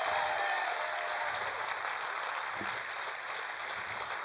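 Large conference audience applauding, with a few whoops near the start; the applause slowly dies down.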